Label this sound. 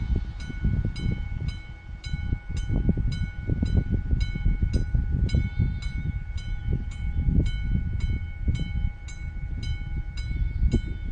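crossing bell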